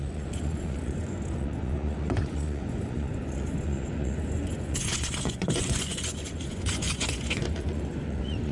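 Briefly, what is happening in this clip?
Fishing tackle being handled: small clicks and clinks of the reel and lure, with a few short bursts of rustling, over a steady low rumble.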